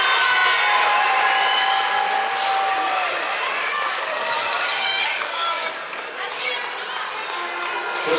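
Gymnasium crowd during a stoppage in play: many spectators' voices shouting and calling out over a steady hubbub, slowly quieting and then picking up again near the end.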